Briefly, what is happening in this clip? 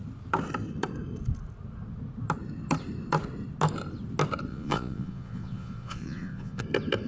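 Thin plastic water bottle with a snake inside, crackling and clicking as it is handled.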